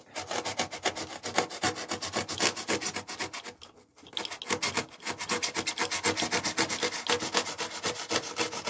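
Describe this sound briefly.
Polystyrene foam block being cut, a scratchy rasping in long runs of rapid back-and-forth strokes separated by short pauses.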